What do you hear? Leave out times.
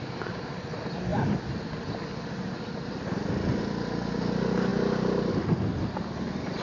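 Yamaha Mio Gear S scooter's engine running faintly in the distance as it is test-ridden.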